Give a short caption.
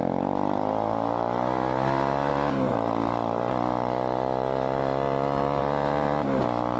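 Motorcycle engine running under way, heard from on board the bike. Its pitch rises and falls through the first two thirds.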